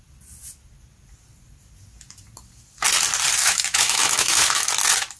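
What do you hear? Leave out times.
Pastel studio work on paper: scattered light ticks and scratches of brushes and hands on the drawing and its protective sheet.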